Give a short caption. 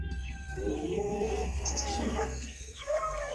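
Chickens clucking and small birds chirping around.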